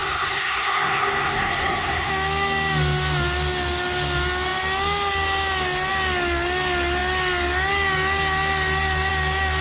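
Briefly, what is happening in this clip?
Air-powered random-orbital sander running with a steady high whine while sanding hard, paint-soaked wooden truck-bed boards.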